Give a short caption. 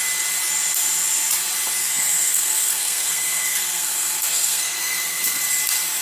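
TIG welding arc on a stainless-steel sheet seam.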